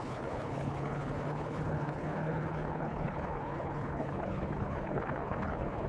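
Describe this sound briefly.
A vehicle driving along a road: its engine runs steadily under wind and road noise.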